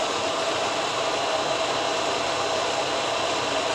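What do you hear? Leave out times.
Mac Allister budget bench table saw ripping a rough bark-covered log, the blade cutting continuously. The motor's whine dips in pitch and recovers a few times as it bogs under the load: the cheap saw labouring through wood about as thick as its cutting height.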